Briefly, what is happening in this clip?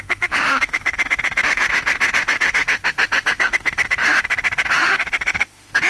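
Ducks quacking loudly and almost without pause, a fast, chattering run of calls broken only by a few short gaps.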